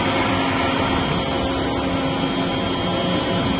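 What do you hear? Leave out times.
HNK VTC-20/25 CNC vertical lathe running: a steady machine hum with several held tones.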